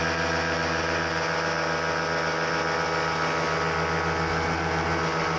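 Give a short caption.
Paramotor engine and propeller running steadily in flight, a continuous drone of even tones heard close up from the pilot's harness.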